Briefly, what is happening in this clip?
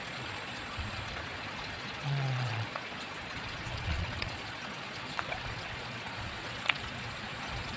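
Steady, faint trickle of running water in a flooded rice paddy.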